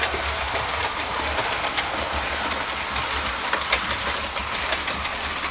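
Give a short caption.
Roco model E626 electric locomotive and its coaches running along model track.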